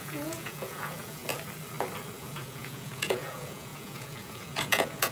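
Plastic ladle stirring a pot of simmering curry stew, with chunks sloshing in the broth and the ladle knocking and scraping against the pot a few times, several of them close together near the end.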